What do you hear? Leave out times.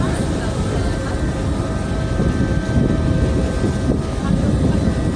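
Passenger boat's engine running steadily.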